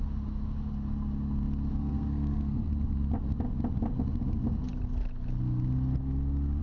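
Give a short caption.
Supercharged four-cylinder engine of an R53 Mini Cooper S with a straight-piped exhaust, heard from inside the cabin. It revs up through the gears.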